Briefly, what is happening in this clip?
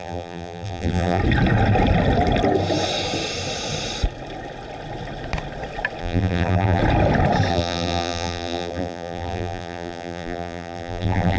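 Scuba diver breathing through a regulator, heard underwater through the camera housing.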